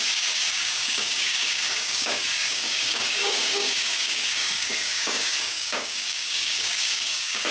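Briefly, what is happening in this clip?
Spiced potatoes and chopped tomato sizzling in oil in a non-stick kadai, with a steady frying hiss and scattered knocks and scrapes as a wooden spatula stirs them round the pan. The sound of kashano: the potatoes being fried hard in the masala.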